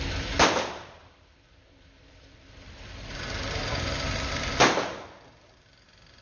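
Two gunshots about four seconds apart, echoing in an indoor shooting range. After each shot the steady background hum drops away and slowly swells back.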